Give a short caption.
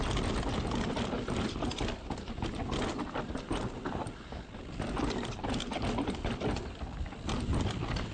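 Mountain bike descending a dry, rocky dirt trail, heard from a body-mounted action camera: tyres rolling over gravel and stones, and the bike rattling and clattering over bumps, over a constant low rumble.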